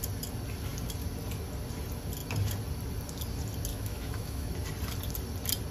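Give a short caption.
Silicone spatula stirring and folding boiled lentils into cooked spinach masala in a nonstick pan: faint, wet squishing with scattered light ticks against the pan, over a low steady hum.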